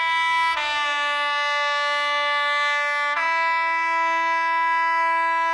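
Class 67 diesel locomotive's horn sounding one long, loud blast. It starts on the high note, drops to a lower note about half a second in and goes back to the high note about three seconds in.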